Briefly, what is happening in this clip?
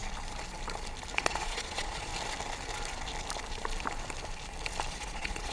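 Many yellowjacket wasps buzzing inside a plastic wasp trap, heard through a microphone clipped to the trap: a steady mid-pitched drone of wings with a dense crackle of small ticks.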